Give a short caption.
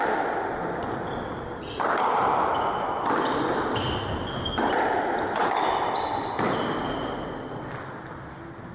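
Squash rally: about ten sharp cracks of the ball off the rackets and the walls, each ringing in the enclosed court, with short high squeaks of shoes on the wooden floor in between.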